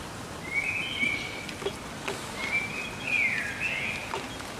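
A small bird calling in two short spells of chirping, gliding notes, the second a little louder, with a few faint clicks among them.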